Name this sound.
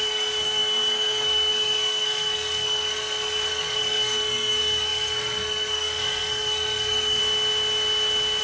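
hum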